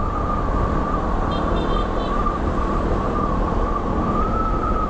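Honda ADV150 scooter running on the road: a steady rumble of engine and wind noise with a steady, slightly wavering high whine, and three short high beeps a little past a second in.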